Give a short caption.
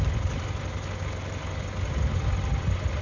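Engine idling steadily, with a constant low hum and an uneven low rumble underneath.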